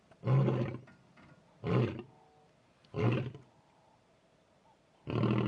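Male lion roaring: four short, low roars spaced a second or more apart, the last one longer.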